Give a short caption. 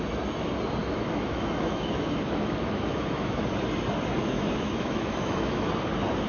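R188 subway train running along the platform and pulling out of the station, the wheels and cars making a steady, loud noise.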